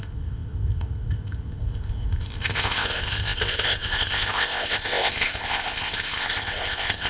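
Clear plastic wrapping around a wristwatch being handled, a few faint clicks at first, then loud continuous crinkling from about two seconds in as the bag is worked off the watch.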